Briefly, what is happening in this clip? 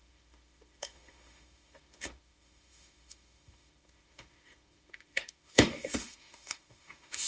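Cardstock and acetate layers handled by hand: sliding, rubbing and pressing down as they are stuck together, with scattered light taps and clicks.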